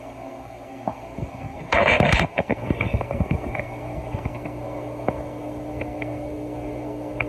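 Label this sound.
wooden spoon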